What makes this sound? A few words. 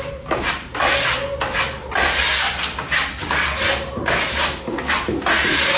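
trowel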